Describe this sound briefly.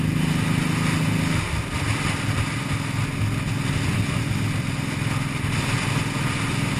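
Cruiser motorcycle engine running steadily under way, over a steady hiss of air noise.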